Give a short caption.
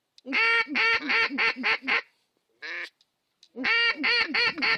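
Mallard-style duck call blown in loud runs of quacks.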